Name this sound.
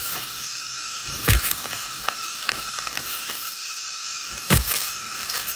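knocking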